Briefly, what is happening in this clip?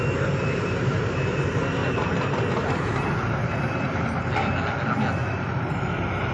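Diesel engines of Sumitomo hydraulic excavators running steadily under digging work.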